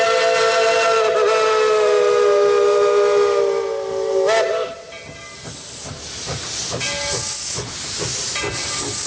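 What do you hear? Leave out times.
Multi-note chime steam whistle of Tweetsie Railroad's No. 12, a Baldwin 4-6-0 steam locomotive, blown in two long blasts.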